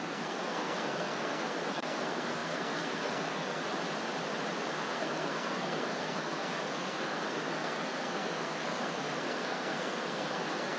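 Mountain stream flowing over rocks, a steady even rush of water.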